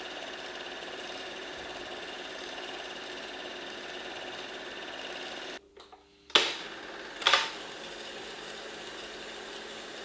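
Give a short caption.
Bauer T 141 Sound Super 8 film projector running, a steady mechanical whir with a hum of several steady tones.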